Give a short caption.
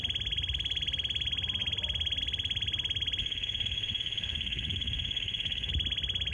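Red canary singing a long, unbroken high trill.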